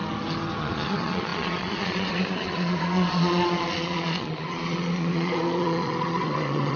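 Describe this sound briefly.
Several race cars' engines running on track at speed, their pitches rising and falling as the cars come around.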